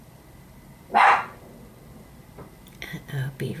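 A small dog barks once, a single sharp bark about a second in.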